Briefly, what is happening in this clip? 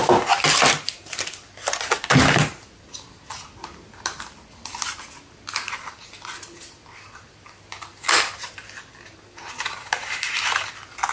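Product packaging handled and opened by hand: irregular bursts of rustling with short pauses between, a few of them louder.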